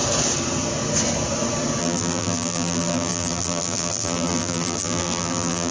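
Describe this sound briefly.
Panko breadcrumbs being pressed and patted onto battered beef cutlets in a metal tray, giving dry, crisp rustling and crackling in irregular spurts. A steady faint hum runs underneath.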